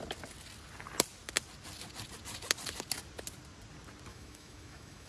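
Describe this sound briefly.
Wood campfire crackling, with irregular sharp pops.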